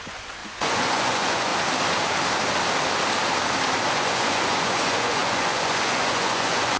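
Heavy rain pouring down, a dense steady hiss that starts abruptly about half a second in and cuts off abruptly about a second before the end.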